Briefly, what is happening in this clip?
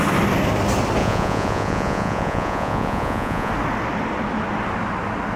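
Continuous road traffic on a busy multi-lane city street.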